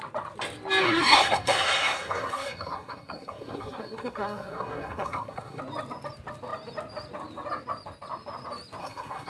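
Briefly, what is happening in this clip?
Aseel chickens clucking.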